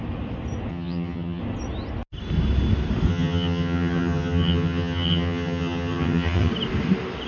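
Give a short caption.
Outdoor background sound: a steady hiss with faint, high little chirps.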